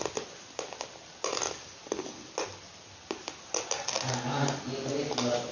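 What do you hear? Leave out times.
Satin ribbon being folded and pinched by hand: faint, irregular crackly rustles and clicks of the slick fabric.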